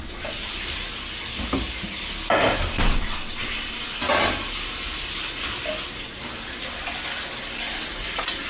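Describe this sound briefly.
Scattered sharp knocks and clicks over a faint steady hiss.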